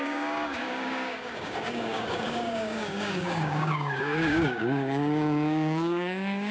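Peugeot 208 rally car at full stage pace: its engine note falls as the driver lifts and brakes for a bend about halfway through, with a short high squeal there, then climbs steadily as it accelerates away.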